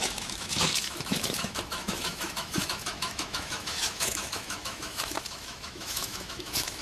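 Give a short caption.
Electromechanical signal relays clicking in a rapid, even rhythm inside a trackside railroad relay case, with a few louder sharp clicks among them.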